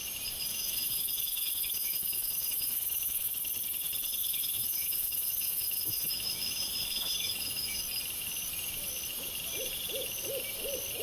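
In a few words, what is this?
crickets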